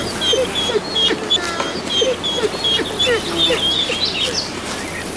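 Small birds chirping: many quick, short high calls repeated throughout, over a faint outdoor hiss.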